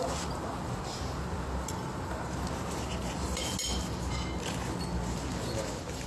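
Steady low background noise with two sharp clinks of tableware, a quarter of a second apart, a little past halfway.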